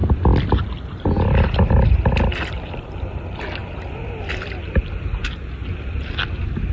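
Wind rumbling on the phone microphone, with scattered crunching steps on dry seagrass and coral rubble.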